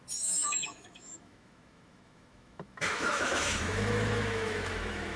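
Toyota Rush's 1.5-litre four-cylinder engine cranking and catching about three seconds in, flaring up briefly, then settling into a steady idle. A short high-pitched sound comes about half a second in.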